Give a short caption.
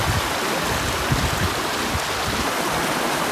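Small rocky creek rushing and splashing over stones, a steady, unbroken flow of water.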